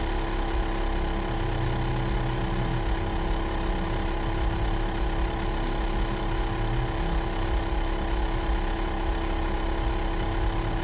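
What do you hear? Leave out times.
Xiaomi portable electric air compressor running steadily while inflating a car's spare tyre: a constant motor drone with a high whine.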